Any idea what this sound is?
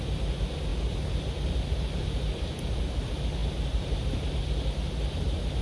Soundscapes > Indoors
UPF Library
I recorded these samples inside the Pompeu Fabra University Library on the Ciutadella campus in Barcelona during a late afternoon study period. The space is naturally quiet, with soft HVAC hum.
library, indoors, quietbarcelona